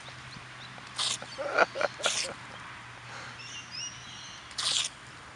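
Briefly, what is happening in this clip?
A dog snapping and snorting at the water jet of a pop-up lawn sprinkler.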